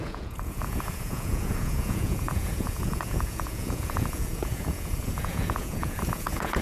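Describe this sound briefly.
Mountain bike riding down a rocky dirt trail: tyres rumbling over dirt and stones, with the frame and chain rattling and small clicks from the bike, heard close through a handlebar-mounted camera with wind on the microphone.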